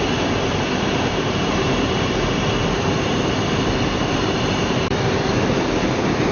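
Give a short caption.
Steady jet noise heard inside a Tornado GR4's cockpit in flight: the rush of airflow over the canopy mixed with the run of its two RB199 turbofans, carrying a steady hum.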